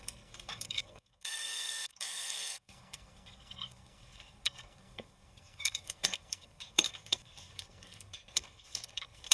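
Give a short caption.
Cordless electric ratchet spinning bolts out of the BMW M54 engine's oil filter housing in short runs, mostly in pairs.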